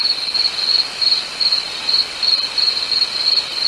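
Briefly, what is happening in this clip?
Night insects, crickets or katydids, chirping steadily in an even pulsing rhythm, with fainter insect trills beneath.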